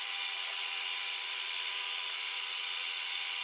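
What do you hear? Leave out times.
A few light clicks and taps.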